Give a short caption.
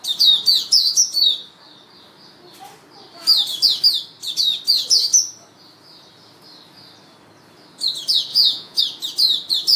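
A caged white-eye (mata puteh) singing.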